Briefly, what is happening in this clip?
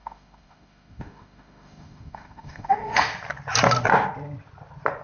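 Plastic blender motor housing being turned over and handled on a tile floor.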